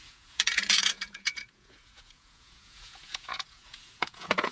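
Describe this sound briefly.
Suzuki K90 air-cleaner cover being worked loose and pulled off by hand, giving sharp metallic clicks and clinks.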